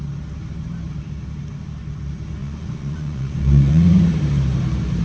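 Off-road 4x4's engine running low and steady, then revved about three and a half seconds in: the pitch rises, then falls back a little, as the driver tries to back up.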